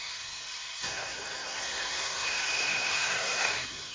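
AEG cordless drill spinning a hole saw through the wall of a duct tube. The motor whine steps up in pitch partway through, and the cutting noise gets louder while the saw bites. It spins down and stops shortly before the end.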